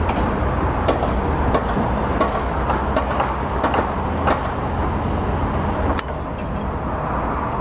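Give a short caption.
Heavy diesel truck machinery running steadily, with scattered clicks and knocks over a deep engine rumble; the sound shifts abruptly a few times as shots change.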